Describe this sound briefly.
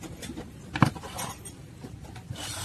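Small plastic parts handled by hand: scattered light clicks, taps and rustles, with a few sharper knocks.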